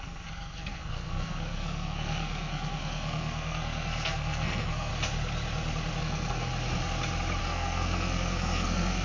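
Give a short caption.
JCB backhoe loader's diesel engine running steadily while the front loader bucket scoops and carries soil.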